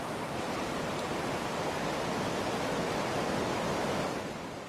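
Ocean surf breaking and washing in, a steady rushing noise that fades out near the end.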